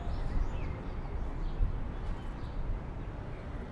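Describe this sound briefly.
Outdoor ambience.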